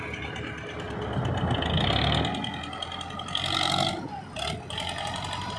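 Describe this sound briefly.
Tractor engine running under load as its front-end loader works.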